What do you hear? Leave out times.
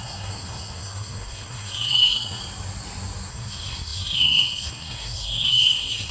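Outdoor insect chorus.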